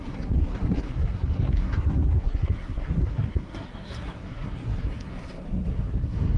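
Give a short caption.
Wind buffeting the microphone, a loud low rumble that comes and goes in uneven gusts.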